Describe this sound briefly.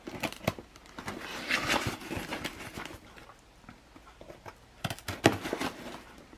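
A taped cardboard box being opened by hand: packing tape pulled off and cardboard flaps scraping and rustling, with many irregular crackles and snaps.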